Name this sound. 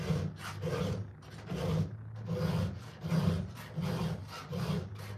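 file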